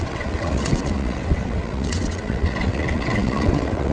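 Class 37 diesel-electric locomotive's English Electric V12 engine rumbling steadily as the locomotive approaches slowly along the track.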